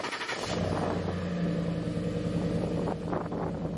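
Pickup truck's engine starting about half a second in, then running at a steady idle heard from the exhaust side.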